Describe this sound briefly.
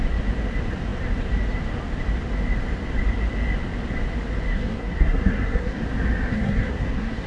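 Steady outdoor background noise with a heavy, uneven low rumble and a faint steady high tone.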